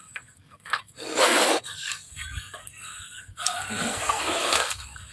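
Wire cage trap being shaken and scraped over a mesh bag to dislodge a monocled cobra that is gripping inside, with hissing bursts about one and a half seconds in and again, longer, from about three and a half seconds to five.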